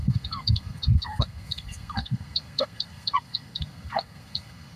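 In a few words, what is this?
francolin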